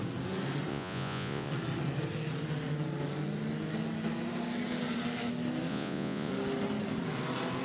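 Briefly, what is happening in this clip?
Several Ford Granada banger racing cars' engines revving as they race, the pitch repeatedly climbing and dropping as the cars accelerate and lift off, with more than one engine heard at once.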